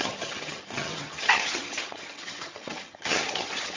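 Aluminium foil wrapper of a Kinder chocolate egg crinkling and rustling unevenly as hands pull it apart.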